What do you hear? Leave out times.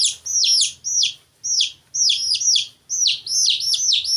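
Newly hatched chicks and duckling peeping.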